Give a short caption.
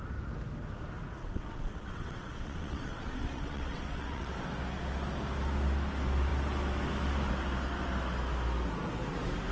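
Street traffic: a steady low rumble.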